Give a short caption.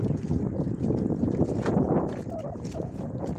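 Horses moving about on muddy ground: a stallion with a mare and foal, hooves and the horses' own sounds coming in irregular bursts. Wind noise on the microphone runs under it.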